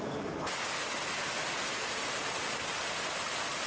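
Tiered stone fountain splashing, with water spilling from its basin rim and jet in a steady rush. The rush comes in suddenly about half a second in.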